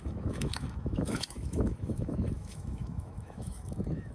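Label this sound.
rocks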